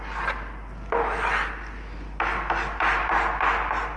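Chalk on a chalkboard: a few longer scraping strokes as lines are drawn, then a quick run of short, sharp strokes, about six a second, as hatching is filled in.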